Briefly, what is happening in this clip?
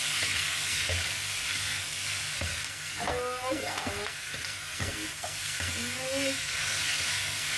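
Parboiled beef rib pieces, chilies and shallots sizzling in hot oil in a stainless steel wok, stirred and scraped with a spatula that knocks against the wok now and then.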